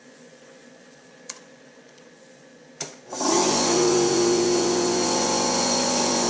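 Kobalt 1.5-gallon portable air compressor with a 1.3 running-horsepower motor switched on with a click about two and a half seconds in. Its motor spins up quickly and then runs loud and steady.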